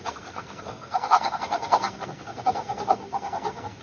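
Ballpoint pen scratching across sketchbook paper in quick back-and-forth hatching strokes. The strokes are sparse at first and come in fast runs from about a second in.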